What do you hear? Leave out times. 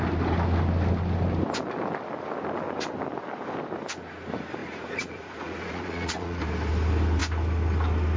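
Crawler bulldozer's diesel engine running under load as it pushes dirt, its low drone rising and falling in strength several times.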